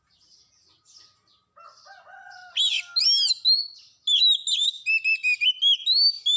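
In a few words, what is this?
magpie-robin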